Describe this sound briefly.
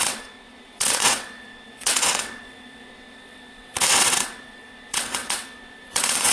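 MIG welder laying a quick series of short spot welds on thin car-body sheet metal.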